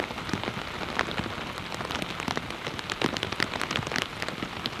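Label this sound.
turkey call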